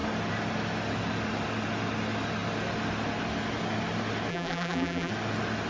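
Steady low hum with an even hiss over it, unchanging and with no distinct events.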